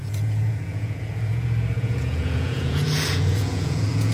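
A low, steady background rumble that grows slowly louder, with a brief rustle about three seconds in as a trading card is handled.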